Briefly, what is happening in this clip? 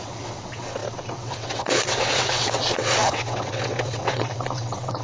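A steady low hum, with scattered sharp clicks and knocks.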